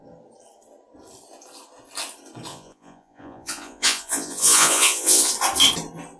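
Close-up eating sounds of a man eating rice and fish curry by hand: wet chewing and lip smacking, with fingers mixing rice against the plate. The sounds come as short bursts, faint at first and loudest in a run about halfway through.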